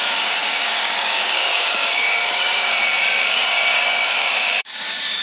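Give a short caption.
Handheld electric car polisher running steadily with a high motor whine as its foam pad buffs painted body panels.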